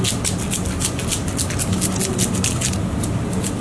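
Crumbly nut loaf mixture being scraped from a metal bowl with a wooden spoon and pressed into a round metal cake pan by hand: a run of quick, irregular clicks and crackles, thinning out near the end.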